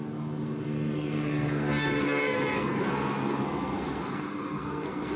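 A motor vehicle passing close by on a road, its noise swelling to a peak about one and a half seconds in and then fading, with a brief horn honk at the loudest point.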